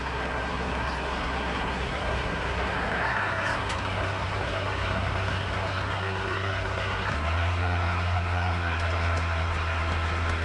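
Heavy construction machine's diesel engine running steadily with a deep hum; about seven seconds in its note shifts and it grows slightly louder.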